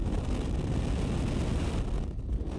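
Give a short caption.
Loud, steady freefall wind rushing over an action camera's microphone during a skydive.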